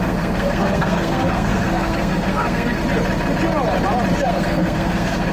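Truck diesel engine idling steadily while the truck's loader crane unloads pallets of roof tiles, with faint voices in the background.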